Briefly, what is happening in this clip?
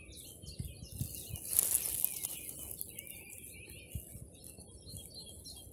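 Small birds chirping and singing over a quiet pasture.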